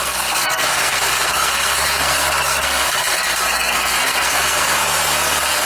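Hyundai Sonata's Theta II four-cylinder engine running at idle with a loud, fast, steady knock, the sign of a failed connecting-rod bearing.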